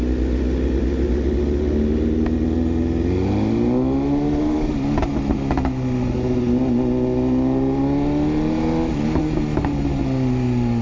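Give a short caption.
Motorcycle engine running over a steady low rumble.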